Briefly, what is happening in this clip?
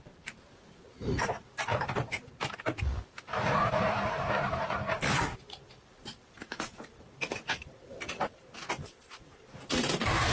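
Close handling sounds of plastic and glass kitchen containers: scattered clicks and taps.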